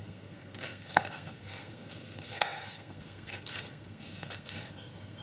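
Chef's knife slicing a green bell pepper into strips on a plastic cutting board: irregular knocks of the blade on the board, the two sharpest about one and two and a half seconds in. The sound cuts out for a moment near the end.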